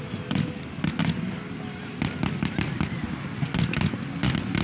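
Aerial fireworks shells bursting overhead: many sharp bangs at irregular intervals, several coming in quick clusters.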